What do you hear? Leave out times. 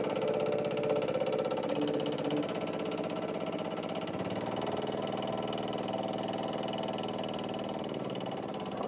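Two-wheel walking tractor's single-cylinder diesel engine running steadily while it pushes soil with a front dozer blade, its pitch dipping and rising a few times.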